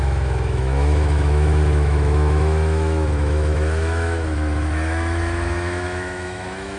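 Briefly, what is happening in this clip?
Polaris RMK snowmobile's two-stroke engine revving as the sled pulls away, its pitch rising and falling with the throttle.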